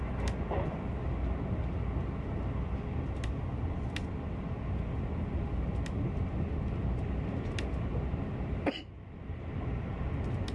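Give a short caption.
Keisei Skyliner train running at speed, heard inside the carriage.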